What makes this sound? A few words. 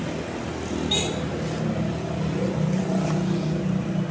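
vehicle engine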